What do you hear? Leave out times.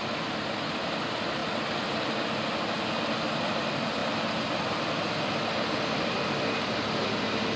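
Claas Lexion 480 combine harvester running steadily while cutting sunflowers with its sunflower header: a continuous drone of engine and threshing machinery with a steady whine.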